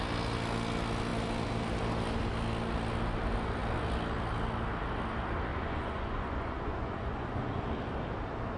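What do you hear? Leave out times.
Boeing 747-8 jet engines at takeoff thrust during the takeoff roll and lift-off: a steady, loud rush of jet noise.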